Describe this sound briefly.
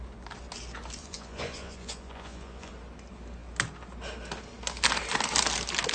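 A few light clicks and taps as vegetable chips are set onto hamburger buns.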